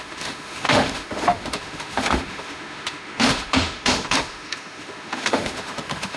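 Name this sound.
chopping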